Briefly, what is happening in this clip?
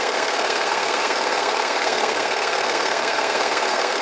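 An 8 mm home-movie projector running: the steady mechanical sound of its motor and film transport, even and unchanging throughout.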